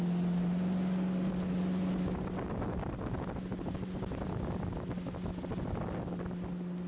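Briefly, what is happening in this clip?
Motorboat engine running steadily under way.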